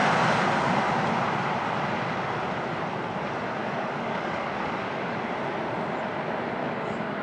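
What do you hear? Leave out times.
A pair of coupled Tyne and Wear Metrocars, electric light-rail units, running past on the track.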